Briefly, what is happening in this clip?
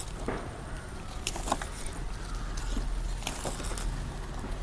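Plastic budding tape crinkling and rustling with soft, scattered clicks as it is wound tight around a rambutan bud graft.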